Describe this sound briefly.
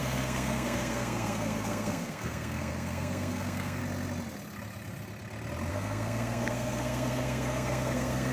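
Steady engine idling hum.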